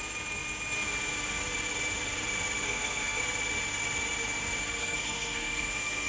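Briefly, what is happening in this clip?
HUJIA Pro 21321 brushless cordless drill boring into a wooden plank with a 19 mm spade bit, its motor running steadily under load with a constant high whine. The drill is in its first, low-speed gear.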